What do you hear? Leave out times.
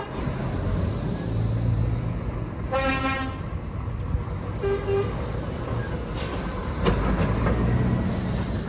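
Heavy lorries driving past with their diesel engines running, their horns sounded in about six short toots spread through the stretch.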